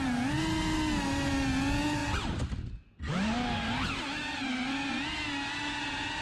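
Cinewhoop FPV drone's motors and ducted propellers whining, the pitch bending up and down with the throttle. About two and a half seconds in the sound falls away almost to nothing for half a second as the throttle is cut, then spools back up with a rising pitch.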